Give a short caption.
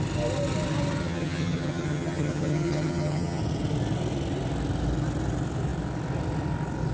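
Road traffic with a steady low engine rumble.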